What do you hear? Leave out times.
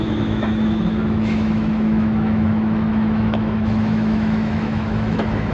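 City street ambience.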